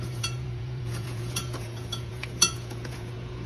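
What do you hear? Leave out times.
A few faint clinks and taps of wire-stemmed artificial maple leaves knocking against a ceramic container as they are arranged, each with a short ring.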